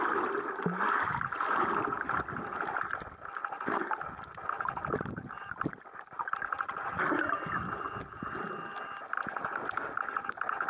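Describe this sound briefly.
Muffled underwater noise from seawater moving around a camera held under the surface.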